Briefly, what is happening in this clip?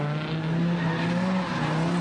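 Engine-swapped Subaru Impreza coupe drifting. The engine revs climb and fall again and again, with sudden drops in revs, and its tyres squeal as they slide.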